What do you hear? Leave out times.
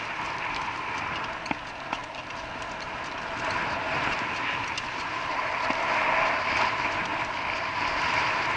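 Steady running noise of a vehicle in motion.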